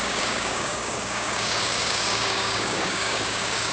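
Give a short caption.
1939 Case threshing machine running steadily on belt power, with the 1952 Case LA tractor's engine pulling it under load.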